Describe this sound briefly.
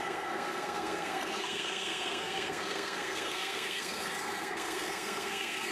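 Wood lathe motor running with a steady hum while a hand chisel scrapes and cuts a spinning wooden finial.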